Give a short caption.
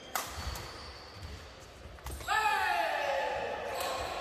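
Badminton doubles rally on a sports-hall court: rackets striking the shuttlecock in repeated sharp cracks, with short high squeaks of shoes on the floor, all echoing in the hall.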